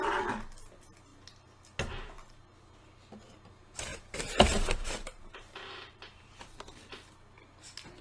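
Chewing and mouth noises from a bite of food, then rustling and sharp knocks as a paper plate and fork are moved off a tabletop. The knocks are loudest about three and a half to four and a half seconds in.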